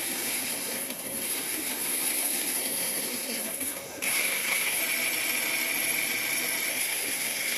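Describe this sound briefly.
Bandsaw running and cutting a row of short slots into the edge of a thick wooden block, a steady machine hum under the hiss of the blade in the wood. The cutting hiss drops out briefly several times as one cut ends and the next begins.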